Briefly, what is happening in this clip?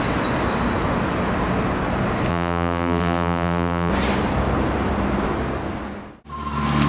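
Steady outdoor street and traffic noise.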